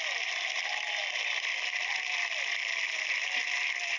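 Large crowd applauding, with voices calling out over the clapping.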